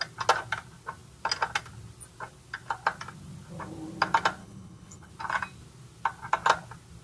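Slack drive chain of a Honda CB300R being worked up and down by hand, its metal links clicking and clacking in short clusters about once a second. There is still plenty of slop in the chain.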